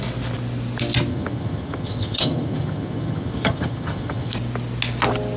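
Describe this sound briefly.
Scattered light clicks and taps of tweezers and fingertips handling paper stickers on a binder page.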